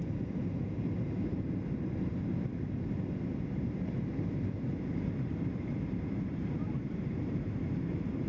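Steady low rumble inside an airliner cabin during the landing approach: jet engine and airflow noise heard from a window seat.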